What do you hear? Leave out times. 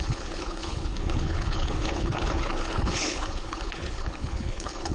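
Mountain bike rolling fast down a dry dirt singletrack: tyre noise on the trail, with the bike rattling and knocking over bumps and wind buffeting the microphone.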